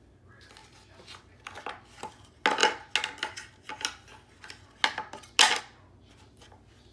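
Handling noise: a run of light clicks and clatters of small hard objects, loudest and busiest in the middle.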